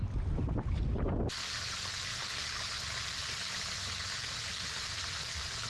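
Wind buffeting the microphone aboard a moving boat, then an abrupt cut about a second in to the steady sizzle of fish frying in hot oil.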